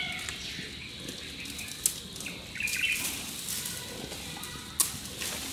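Giant panda biting and chewing bamboo, with two sharp cracks of stalks snapping, about one and a half seconds in and again near the end. Birds chirp in the background.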